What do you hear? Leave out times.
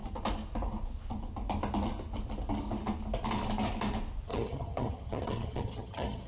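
Small battery-powered flip-switch lights being clicked on and set down one after another on a table: a run of irregular plastic clicks and knocks.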